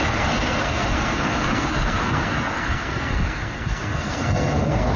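Wind buffeting the microphone over the steady wash of surf on a shingle beach, a low rumble with a high hiss.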